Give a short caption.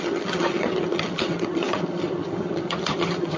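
Brown paper being folded and pushed into shape by hand.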